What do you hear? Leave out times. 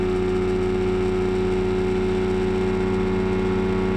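Kolb Firestar II ultralight's engine and propeller running steadily in flight, heard from the cockpit.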